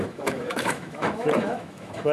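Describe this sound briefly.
Several sharp knocks of wood and plastic crates being handled and unloaded from a metal utility trailer.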